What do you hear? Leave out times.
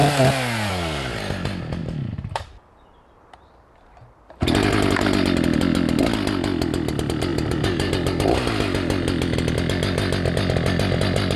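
Two-stroke chainsaw revving up and down.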